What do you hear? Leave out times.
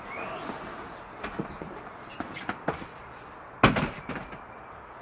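Cardboard shipping box being lifted off a fabric-drawer storage rack.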